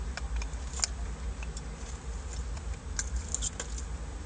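A person chewing food with the mouth closed, giving scattered small clicks and smacks at irregular moments, over a steady low hum.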